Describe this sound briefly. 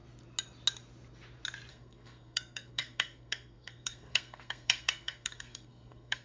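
Metal spoon clinking and scraping against a small ceramic bowl while stirring tamarind pulp in water.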